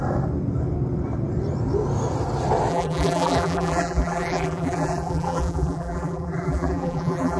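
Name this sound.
RC car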